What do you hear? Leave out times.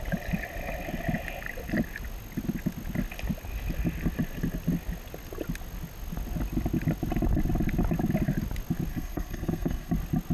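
Muffled underwater noise around a snorkeler's camera.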